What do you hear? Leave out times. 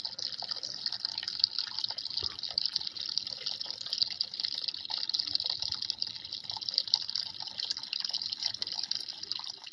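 Water of a small tabletop rock fountain falling and splashing steadily into its pool.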